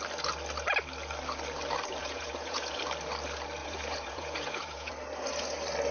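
Water sloshing and trickling with small splashes as raw sushi rice is swished by hand in a pot of cold water, with one sharper knock about a second in. This is the rinsing stage that washes the milky starch off the rice.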